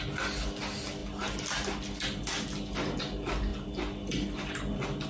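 Fresh lettuce leaves torn apart by hand: faint, irregular crisp crackles.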